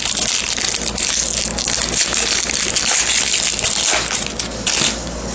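Foil trading-card pack wrapper being crumpled in the hand: dense, crackly crinkling that stops about four and a half seconds in.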